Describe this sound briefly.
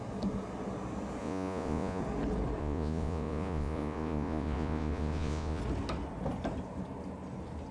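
KTM-5 tram pulling away and passing close by: its wheels run on the rails under a steady motor hum. The sound builds to its loudest as the car goes past.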